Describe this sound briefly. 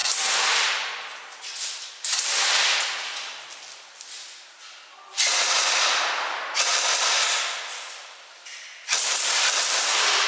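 Airsoft guns firing in several long bursts, each starting suddenly and trailing off, echoing through a large concrete hall.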